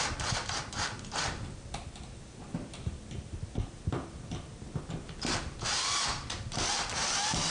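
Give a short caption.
Cordless drill/driver running in several bursts, driving screws through a metal towel-hook bracket into wall anchors in drywall.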